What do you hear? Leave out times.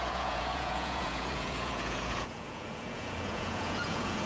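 Trucks and intercity buses running on a highway.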